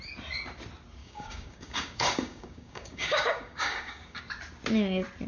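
A dog yelping and whining in short, separate calls, one falling in pitch near the end, with a sharp knock about two seconds in.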